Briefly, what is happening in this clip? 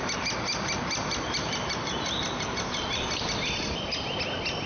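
Great spotted woodpecker nestlings begging from the nest hole.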